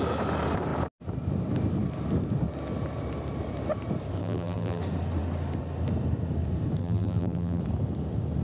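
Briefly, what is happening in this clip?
Wind buffeting the microphone of a moving motor scooter, with the scooter's engine running underneath.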